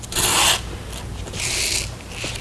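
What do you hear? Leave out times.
Adhesive backing liner being peeled off a self-adhesive Velcro strip, a ripping, tearing sound in three pulls.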